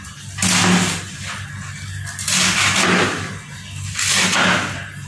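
Chef's knife slicing through crisp napa cabbage onto a plastic cutting board: four or five separate crunching cuts, about a second apart.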